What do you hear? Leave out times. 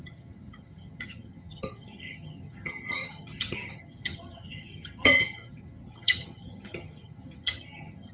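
Metal fork clinking and scraping against a ceramic bowl as noodles are stirred and twirled: a string of small irregular clicks.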